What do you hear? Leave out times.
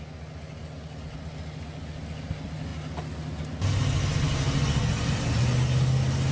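1950s Chevrolet Cameo pickup's engine running as the truck is driven, first heard from outside as it goes past.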